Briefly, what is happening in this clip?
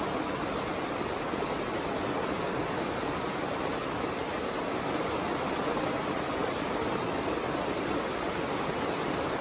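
Heavy rain falling steadily in a thunderstorm.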